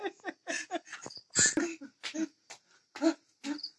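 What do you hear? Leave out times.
A baby laughing in short repeated giggles, with crickets chirping steadily in the background.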